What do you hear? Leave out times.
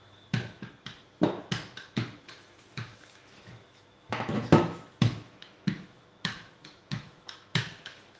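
Small handled dough roller rolling out dough on a floured silicone baking mat.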